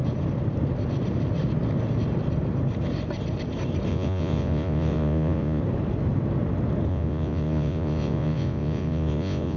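Steady low wind rush over the model airplane's onboard microphone as it glides down with its motor shut off.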